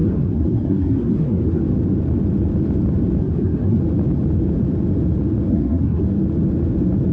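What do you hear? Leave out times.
Jet airliner's engines and cabin noise heard from a window seat over the wing as the plane taxis: a steady low rumble.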